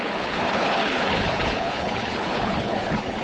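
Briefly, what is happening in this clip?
Wind buffeting the microphone while riding an electric unicycle along a dirt track, a steady rushing with gusty low rumbles.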